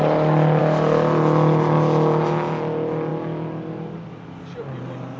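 Pre-war sports racing car's engine running hard at speed: a steady note that fades away over the second half as the car draws off. A fainter engine note from another car comes in near the end.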